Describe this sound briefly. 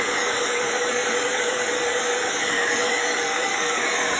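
Handheld hair dryer running steadily on hot air, blown over wet watercolour paint to dry it: an even rushing noise with a faint steady hum.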